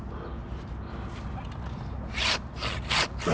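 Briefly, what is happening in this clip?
Silky pruning handsaw cutting into green white pine wood with short rasping strokes.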